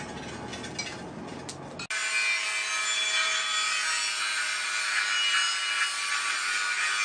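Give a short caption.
Charcoal in a forge crackling and clicking as a metal poker stirs it. After a break comes a louder, rougher stretch of scraping and rubbing.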